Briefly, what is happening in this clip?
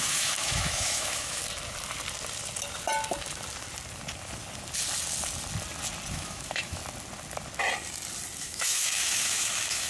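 Oil and egg omelette batter sizzling on a hot iron tawa.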